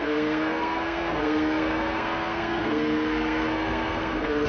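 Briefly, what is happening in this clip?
Acura LMP2 prototype's V8 race engine heard from the cockpit at racing speed. It climbs in pitch through quick upshifts and holds high flat out.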